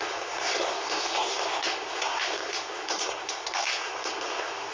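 Irregular clicks and knocks of plastic baby walkers rolling and bumping on a wooden floor, the sharpest about two and four seconds in.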